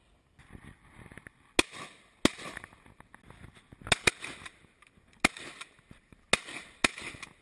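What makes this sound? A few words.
shotgun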